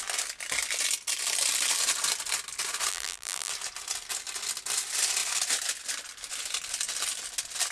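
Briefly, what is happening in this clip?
Thin plastic wrapper crinkling and rustling as food is unwrapped by hand.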